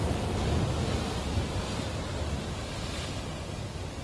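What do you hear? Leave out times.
Ocean surf breaking and washing over a rocky shore.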